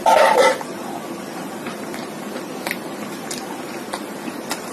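A person eating a mouthful of cooked mushroom curry. A short loud mouth sound comes just after the start, then faint chewing with occasional small mouth clicks.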